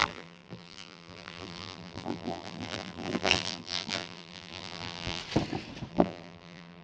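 Plastic shrink wrap being pulled and torn off a cardboard game box, crinkling and crackling in irregular bursts, with one sharp tap near the end.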